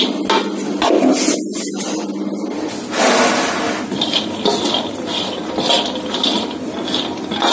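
Spatula scraping and knocking on a tawa while boiled chana dal is stirred and roasted in a little ghee. It comes as irregular scrapes and clicks, with a longer rustling sweep of the lentils about three seconds in.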